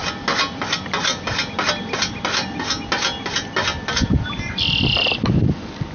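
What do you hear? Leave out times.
Scythe blade being honed with a whetstone.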